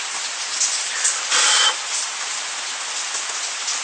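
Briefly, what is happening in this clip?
Steady rain falling, with scattered drips.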